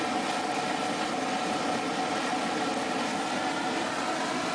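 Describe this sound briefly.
Diesel-fired melting furnace running at full fire.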